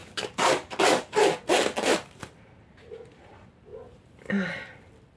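Plastic stretch film being pulled off its roll and wrapped around a flowerpot: about six quick pulls in a row, each a short rubbing stroke, over the first two seconds. A softer, briefer rustle comes near the end.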